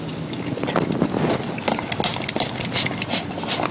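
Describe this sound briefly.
A dog licking yogurt out of a hand-held yogurt tub.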